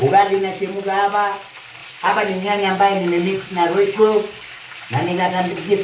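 A man singing a short phrase three times in long held notes, over the steady sizzle of meat frying in a pan on a gas stove.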